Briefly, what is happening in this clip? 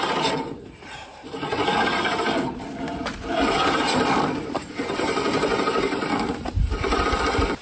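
The band wheels and blade of a Woodland Mills portable bandsaw mill being turned over by hand.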